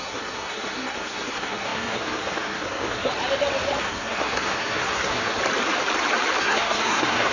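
Shallow rocky stream rushing over stones, a steady wash of water that grows louder toward the end as the rapids come nearer.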